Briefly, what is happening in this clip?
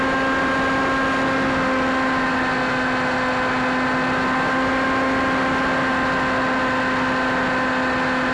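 Hawk Sky RC plane's electric motor and propeller whining at a steady, high pitch under near-constant throttle, heard loud and close from the camera mounted on the plane.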